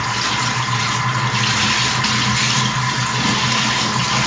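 Water spraying steadily from a handheld shower sprayer onto a dog's wet coat in a portable dog bathtub, a constant hiss of spray.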